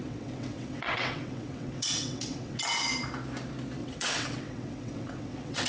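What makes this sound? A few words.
flour sifter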